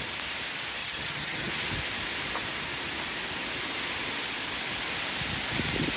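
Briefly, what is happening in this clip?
Steady hiss of a storm in the trees, an even rushing noise without a break.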